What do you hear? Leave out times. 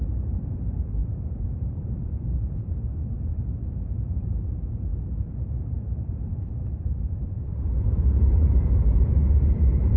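Cabin noise of a Hokuriku Shinkansen E7/W7-series bullet train running at speed.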